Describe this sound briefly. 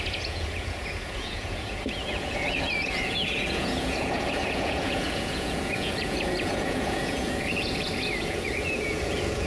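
Small birds chirping and singing in short, repeated phrases over a steady background of outdoor noise with a faint low hum.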